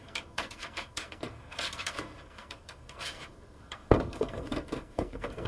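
Plastic interior trim frame of a roof vent fan being handled and pressed up against the van's ceiling panel: light clicks and rustling, then one louder knock about four seconds in, followed by small knocks and rubbing as it is fitted around the fan.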